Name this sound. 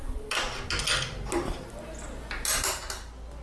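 electric drill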